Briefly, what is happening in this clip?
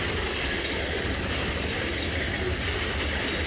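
Norfolk Southern freight train passing close by.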